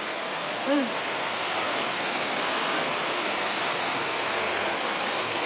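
Small waterfall pouring between boulders into a pool: a steady, even rush of falling water. A short voice sound cuts in briefly about a second in.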